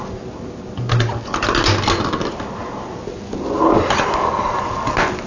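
Clear plastic protective tube being slid over a safety light beam sensor: a few light clicks and knocks, then a longer scrape about three and a half seconds in that ends in a sharp click.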